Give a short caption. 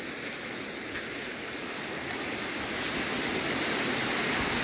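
Small waves of the Mediterranean Sea washing onto a sandy beach.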